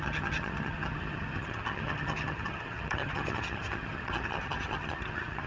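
A coin scraping the latex coating off a scratch-off lottery ticket: faint, quick scratching strokes, with a sharper click about two and a half seconds in.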